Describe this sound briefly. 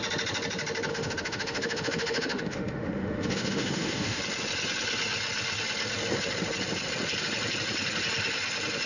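Turning tool cutting into a large maple bowl spinning on a wood lathe: a steady, rough cutting noise as the inside is hollowed out aggressively.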